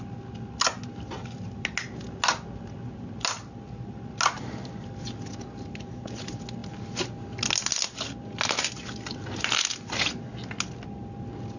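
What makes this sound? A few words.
slime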